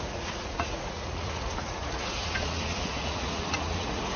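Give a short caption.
Food sizzling in a frying pan over campfire coals on a high heat.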